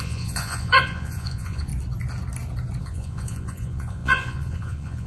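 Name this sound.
monkey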